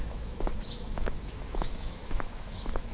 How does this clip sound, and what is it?
Sound effects > Human sounds and actions
Walking concrete pavement - 250607 06h29 Albi All. de la culture
Subject : Walking across All. De la culture from just the crossing of the theatre to the public toilets. Date YMD : 2025 06 07 (Saturday). Early morning. Time = 06h29 Location : Albi 81000 Tarn Occitanie France. Hardware : Tascam FR-AV2, Rode NT5 with WS8 windshield. Had a pouch with the recorder, cables up my sleeve and mic in hand. Weather : Grey sky. Little to no wind, comfy temperature. Processing : Trimmed in Audacity. Other edits like filter, denoise etc… In the sound’s metadata. Notes : An early morning sound exploration trip. I heard a traffic light button a few days earlier and wanted to record it in a calmer environment.
2025, 81000, Albi, City, Early, Early-morning, France, FR-AV2, hand-held, handheld, Mono, morning, NT5, Occitanie, Outdoor, Rode, Saturday, Single-mic-mono, Tarn, Tascam, urbain, Wind-cover, WS8